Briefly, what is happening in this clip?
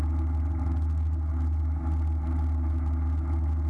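A fishing boat's engine idling: a steady, unchanging low drone.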